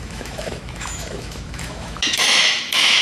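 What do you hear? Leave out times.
Hammer blows on a socket handle fitted to the crank pulley bolt of a Nissan VQ35DE V6, hammered to break the bolt loose.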